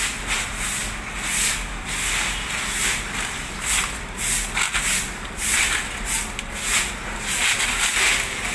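Footsteps crunching and rustling through dry fallen leaves on a paved path, about two steps a second.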